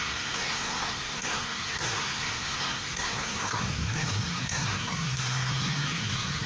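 Metal spatula stirring and scraping a thick mash of banana stem and potato in a metal pan, with a steady sizzle of frying in ghee underneath. The scraping strokes come about once or twice a second.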